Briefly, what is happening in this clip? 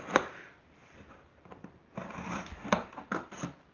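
Scissors snipping and slicing through packing tape on a cardboard box in short, scattered cuts.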